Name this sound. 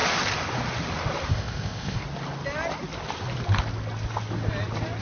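splash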